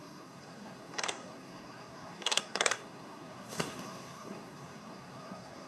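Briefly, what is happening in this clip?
Common myna giving four short, harsh rasping calls.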